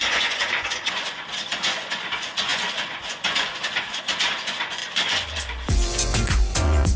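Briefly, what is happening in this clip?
Belt-driven spice-pounding mill running, its iron pestle rods pounding dried red chillies in the mortar with a fast, continuous clatter of knocks.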